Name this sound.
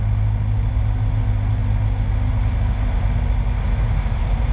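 light airplane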